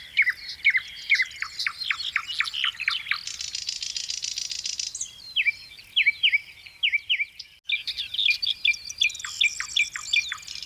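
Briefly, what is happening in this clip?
Small songbirds singing: runs of quick, sharp, downward-sweeping chirps alternate with high, buzzy trills.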